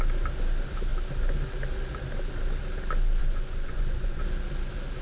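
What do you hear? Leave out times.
A 4x4's engine running at low speed off-road with a steady low drone, overlaid by irregular clusters of short clicking rattles as the vehicle jolts over a rough, rutted track.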